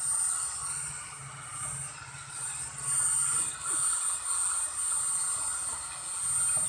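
Handheld hair dryer blowing: rushing air with a steady high whine, swelling and fading several times as it is moved about.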